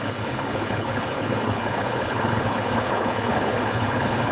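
Milling machine spindle running steadily with a low hum while a centre drill spots a starter hole in a metal toolholder blank.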